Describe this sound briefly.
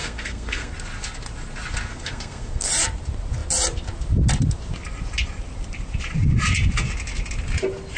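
Hand assembly work on a motorcycle: scattered clicks, light metal clinks and scrapes from parts and hand tools.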